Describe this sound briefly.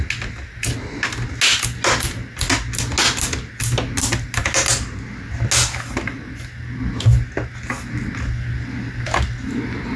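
A Lenovo laptop's plastic screen bezel clipping back onto the lid as it is squeezed around the edges.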